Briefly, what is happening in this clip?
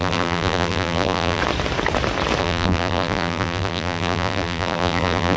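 Heavy rain falling non-stop on the surface of a flooded river: a steady, dense patter of drops.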